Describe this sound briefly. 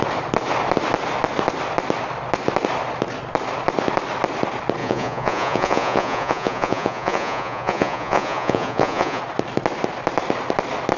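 WECO Final Showdown compound firework (13 mm calibre) firing.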